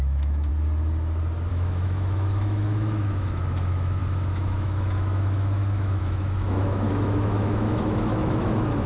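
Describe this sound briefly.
Cab noise of a delivery step van driving on the road.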